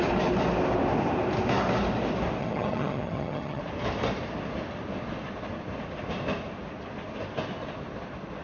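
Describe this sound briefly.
JR East E233-series electric commuter train pulling out from the platform. Its motor whine rises in pitch as it gathers speed, and its wheels click over the rail joints.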